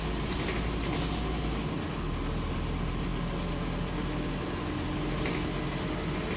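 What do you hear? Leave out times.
Scania N230UD double-decker bus under way, heard from the upper deck: the steady drone of its five-cylinder diesel engine and drivetrain over road noise, with small rattles from the body.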